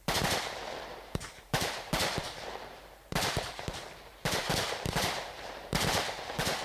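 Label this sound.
fireworks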